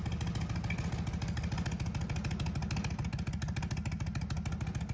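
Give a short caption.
2023 Indian Chief's air-cooled V-twin idling steadily through aftermarket Rinehart exhaust with a Stage 1 intake.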